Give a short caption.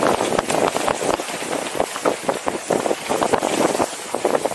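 Mountain bike rolling fast down a dry dirt singletrack: tyres crunching over dirt and loose stones, with the bike rattling and knocking over bumps many times.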